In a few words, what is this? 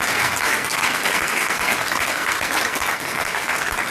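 applause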